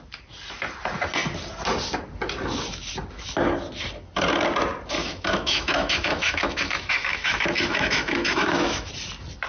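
A sheet of paper being rubbed and creased by hand on a wooden tabletop, then cut along the fold with scissors: a dense run of rasping snips from about three and a half seconds in until near the end.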